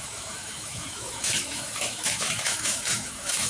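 Kitchen knife cutting through a yellow onion on a cutting board. About a second in begins a run of sharp, irregular knocks and crunches as the blade goes through the onion and strikes the board; the first is the loudest.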